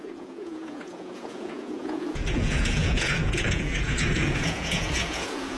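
Caged domestic pigeons cooing, getting louder about halfway through, with a few sharp clicks among them.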